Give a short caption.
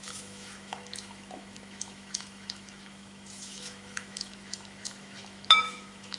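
A silicone spatula stirring a thick melted chocolate mixture in a glass bowl, with soft wet squishes and small clicks.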